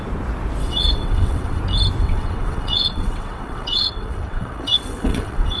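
Pedestrian crossing's audible signal beeping, a short high tone about once a second, which marks the green walk phase. A low street rumble runs underneath.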